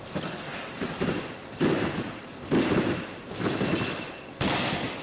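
A gymnast bouncing and tumbling along a sprung tumbling track: a series of heavy thuds with a rattle of the track, about one a second. The loudest come about one and a half and two and a half seconds in, and a sharp one comes near the end.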